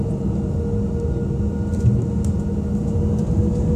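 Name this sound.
jet engine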